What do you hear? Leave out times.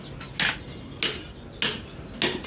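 Hand hammer striking hot steel, cut from a tractor's disc plough, on a round steel post anvil.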